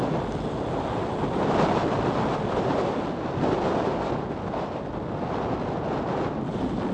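Wind rushing over the microphone of a camera on a bicycle moving at about 30 km/h, a steady, even rush with no clear pitch.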